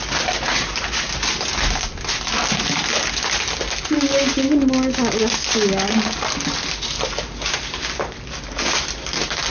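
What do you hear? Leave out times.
Strips of small clear plastic packets of diamond-painting drills crinkling and rustling as they are handled, in a dense irregular crackle.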